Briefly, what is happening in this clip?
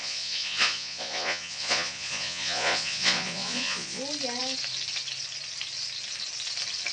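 Onion and garlic sizzling in hot oil in an aluminium wok, stirred with a metal spatula that scrapes and taps against the pan.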